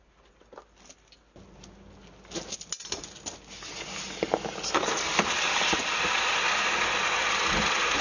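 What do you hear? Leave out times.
Red-hot pack-carburised steel parts quenched in a bucket of brine.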